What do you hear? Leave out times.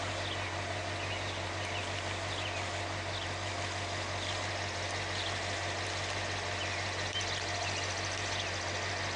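Car engine idling steadily, a low even hum with no change in pitch, with many short high chirps from birds scattered over it.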